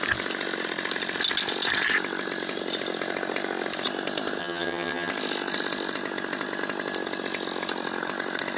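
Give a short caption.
A two-stroke top-handle chainsaw, a Stihl MS 200T, running steadily close by without surging, with several sharp clicks and knocks from branches and climbing gear.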